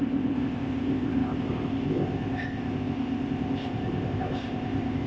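Steady machinery hum with a constant low tone and a fainter, higher tone above it, unchanging throughout.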